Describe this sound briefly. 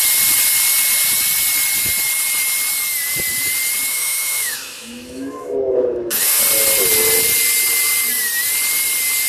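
Electric angle grinder with a wire wheel scrubbing rust and grime off a stump grinder's steel cutter wheel, cleaning it for new teeth.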